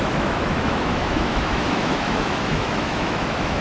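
High surf breaking and washing over a rocky shoreline: a steady rush of waves.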